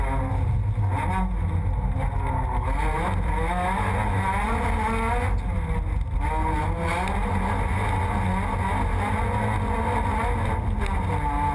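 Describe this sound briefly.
Rallycross race car's engine heard from an onboard camera, its note rising and falling repeatedly as the car accelerates and lifts, over a steady low rumble.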